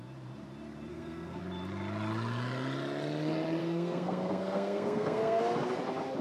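Ferrari F40's twin-turbo V8 accelerating away hard in one gear, its exhaust note rising steadily in pitch and growing louder for about six seconds. Near the end the engine note gives way to a loud rush of noise.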